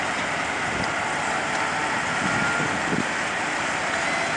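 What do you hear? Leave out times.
Semi-truck diesel engine running steadily as the tractor-trailer backs up.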